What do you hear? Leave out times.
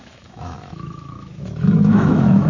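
Male lions growling aggressively while confronting Cape buffalo.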